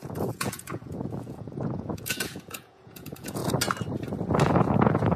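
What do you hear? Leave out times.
Irregular knocks and clicks from handling a sheet-metal standing-seam roofing panel.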